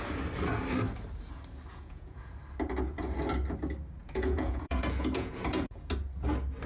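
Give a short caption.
Scattered knocks, clinks and rustling from unpacking a raclette grill: its stone slab and metal grill parts are handled, lifted out of a cardboard box and set down on a wooden table.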